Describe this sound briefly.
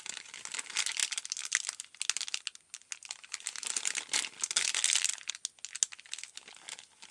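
Crinkling of a cardamom spice packet's wrapping as fingers squeeze and rub it, in dense crackly stretches with short pauses.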